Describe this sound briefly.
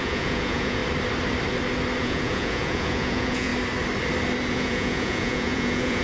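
Four-side wood moulder (Reignmac RMM620-L) running: a loud, steady mechanical noise with a constant low hum from its motors and spindles.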